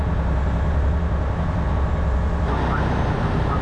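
Fishing boat under way at speed: its engine running steadily with a low hum, over the rush of water and wind along the hull.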